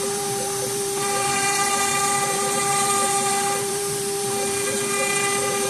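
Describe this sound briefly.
CNC router spindle running at a steady speed while engraving letters into a wooden board: a steady whine at one pitch. Higher tones and cutting noise come and go as the head moves along the letters.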